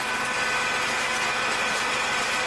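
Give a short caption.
GMC C7000 dump truck running steadily under way, heard from inside the cab, with a steady whine over the engine.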